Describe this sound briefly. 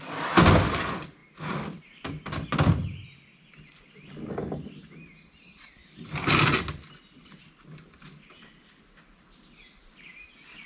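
Birds chirping faintly.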